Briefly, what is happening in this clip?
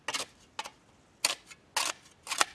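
Irregular sharp knocks and clicks, about twenty of them spaced unevenly, some single and some in quick pairs.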